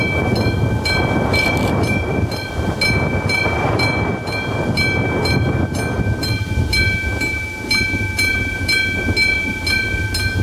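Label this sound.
crossing bell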